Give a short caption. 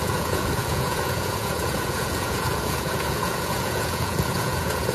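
A motor running steadily, an even mechanical hum and rush with no change.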